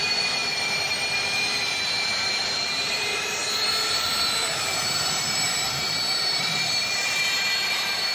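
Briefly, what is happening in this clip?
Several magnetic-base drills run at once, boring 26 mm holes through 16 mm steel plate, their motors giving a steady high whine.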